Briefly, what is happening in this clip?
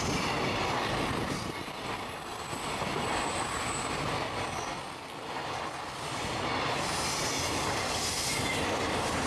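A JR Freight EF210 electric locomotive's container freight train passing at close range.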